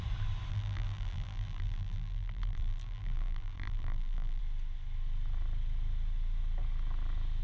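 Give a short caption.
Wind and road noise of a moving Audi A4 B9 Avant g-tron, picked up by a camera mounted behind the front grille.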